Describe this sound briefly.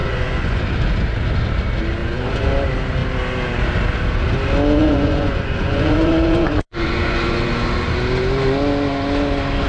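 Can-Am Maverick X3 side-by-side's turbocharged three-cylinder engine revving up and down again and again as the throttle is worked on a dirt trail, over a steady rumble of tyres and wind.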